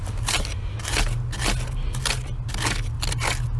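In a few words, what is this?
digging tool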